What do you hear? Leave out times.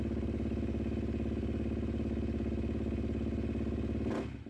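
Dirt bike engine running steadily.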